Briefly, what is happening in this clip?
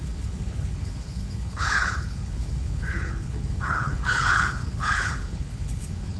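A crow cawing: about five harsh caws.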